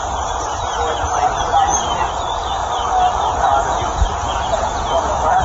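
Caged towa-towa (chestnut-bellied seed finch) singing faintly: a quick, continuous run of short, high, falling whistled notes.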